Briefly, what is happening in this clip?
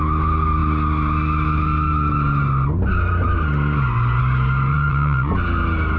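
BMW E46 drifting in tight donuts, heard from inside the cabin: the engine is held at high revs under a steady tyre squeal.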